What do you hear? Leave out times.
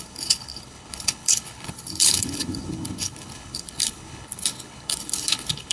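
Kitchen knife slicing through a raw onion on a wooden cutting board, the blade crunching through the layers in several loud bursts. Later come lighter taps and rubbing as the onion rings are handled on the board.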